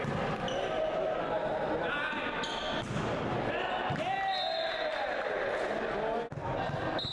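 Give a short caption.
Indoor volleyball play in a reverberant gym.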